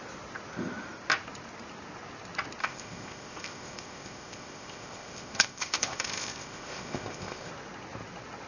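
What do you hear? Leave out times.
Small hardware handled by fingers: scattered light clicks and metallic taps as tiny screws, nuts and nylon standoffs are fitted to a circuit board.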